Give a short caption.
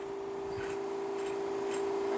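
Roughing pump pumping down a sputter system's bell jar just after the roughing valve is opened: a steady hum with one strong tone, growing louder.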